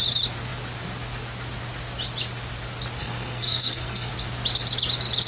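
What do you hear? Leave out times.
Day-old White Australorp chicks peeping.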